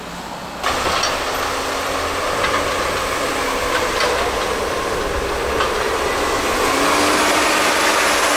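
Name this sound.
truck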